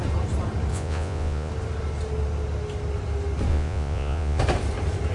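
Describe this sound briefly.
ADL Enviro 400 MMC bus heard from inside the saloon while under way: a steady low engine drone, with a whine that slides down in pitch several times as the bus pulls away and changes gear. Now and then the body gives a sharp knock or rattle.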